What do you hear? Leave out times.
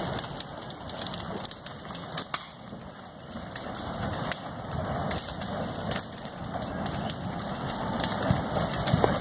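Vegetation burning at the edges of an expanding lava pond: irregular sharp crackles and pops.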